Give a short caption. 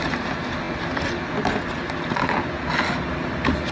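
Slime being squished and worked by hand.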